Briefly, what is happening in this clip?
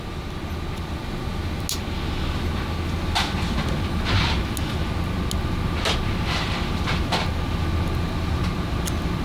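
Scattered light clicks and ticks of an X-Acto blade prying at the plastic housing of an Anderson Power Products two-pin connector, working the tab that holds the contact in, over a steady low hum.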